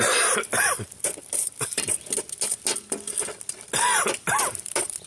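Metal tongs clicking and charcoal briquettes clinking and scraping as hot coals are pushed around and levelled in a small kettle grill. Two louder rasping sounds come near the start and about four seconds in.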